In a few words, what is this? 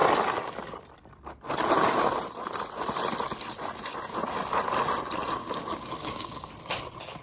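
plastic parts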